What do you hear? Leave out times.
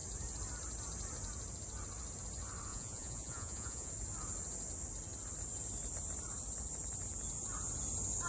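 A chorus of cicadas singing steadily on a high, shrill pitch.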